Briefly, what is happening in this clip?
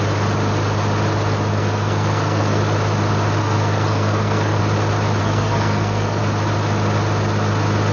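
Gleaner combine running steadily with a constant low drone while its unloading auger empties threshed oats into a wagon.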